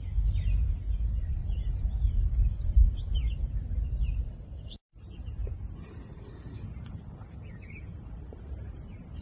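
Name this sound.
bird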